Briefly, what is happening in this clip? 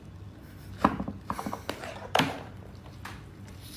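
Hard shell of a cooked lobster tail cracking as it is bitten and torn apart.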